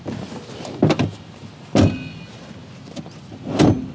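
Second-row seat of a Toyota Avanza being folded: three short knocks and clicks from the seat latch and folding seatback, about a second in, about two seconds in, and near the end as the seatback comes down flat.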